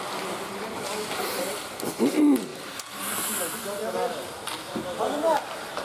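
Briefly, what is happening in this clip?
Indistinct, overlapping voices and shouts of hockey spectators and players during play.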